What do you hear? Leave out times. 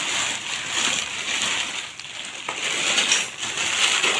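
Clear plastic bags of loose LEGO bricks being handled: the plastic crinkles and rustles while the bricks inside clatter and click against each other in irregular bursts.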